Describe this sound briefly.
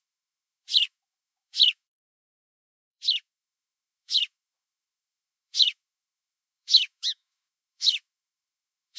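House sparrow chirping.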